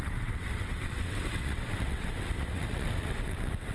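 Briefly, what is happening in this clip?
Steady rush of wind and road noise from a BMW R1150 GS motorcycle cruising at highway speed, with the bike's boxer-twin engine running underneath.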